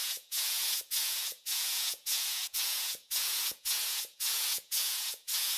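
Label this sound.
spray can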